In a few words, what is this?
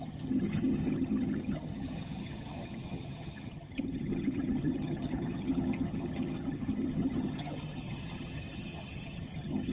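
scuba regulator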